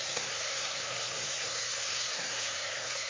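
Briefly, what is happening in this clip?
Pork belly cubes sizzling in hot oil in a pressure cooker pot, stirred with a wooden spoon: a steady frying hiss with a few sharp clicks.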